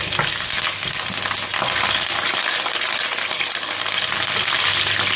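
Fresh curry leaves and whole spices frying in hot oil in a stainless steel wok: a steady sizzle full of many sharp crackling pops as the leaves spit in the oil.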